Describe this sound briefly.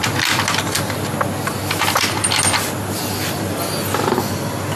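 Hand tools and small metal motorcycle parts being handled: scattered light clicks and clinks in small clusters, a few with a brief metallic ring.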